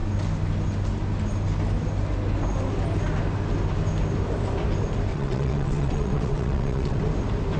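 Underground metro platform ambience: a steady low machinery hum with a noisy wash of background sound, faint footsteps and distant voices, and a faint high tick repeating about twice a second.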